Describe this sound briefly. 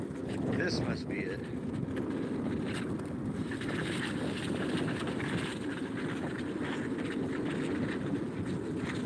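Steady rushing road noise of a dog-pulled rig rolling along asphalt, mostly low and even.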